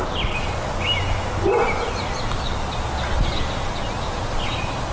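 A dog barking a few times, with separate barks at the start and about a second and a half later.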